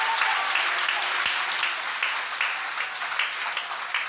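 Congregation clapping hands in praise, a crowd's applause that thins out toward the end.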